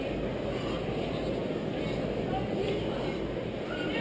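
Steady murmur of many people talking at once, with a few distant voices rising faintly above it near the end.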